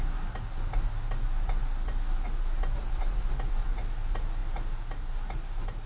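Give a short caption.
Car's turn-signal indicator ticking steadily inside the cabin, over the low hum of the engine.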